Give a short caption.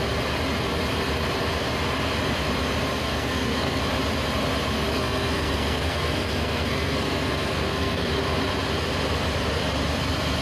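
Plastic film recycling line running, with the LDPE extruder and strand pelletizer machinery giving a steady, unbroken mechanical noise with a low hum.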